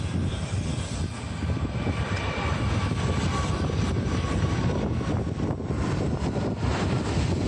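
Twin-engine passenger jet flying low overhead on landing approach: a loud, steady engine rumble with a faint high whine over it.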